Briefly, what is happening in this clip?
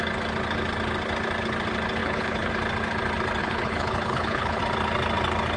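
Volvo FH truck's diesel engine idling steadily, heard from beside the chassis.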